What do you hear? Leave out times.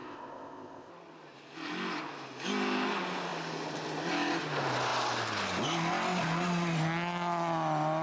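Rally cars, Volvo saloons among them, running flat out one after another on a gravel special stage. Each engine revs up and drops through gear changes as the car approaches and passes, with gravel spraying from the tyres.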